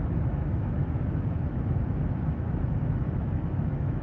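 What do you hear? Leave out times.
A steady, loud low rumble that does not change, with no distinct strikes, tones or voices in it.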